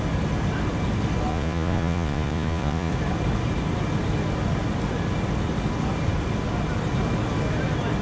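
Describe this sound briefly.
Fire engine running steadily: a loud, constant drone with a couple of faint steady whining tones.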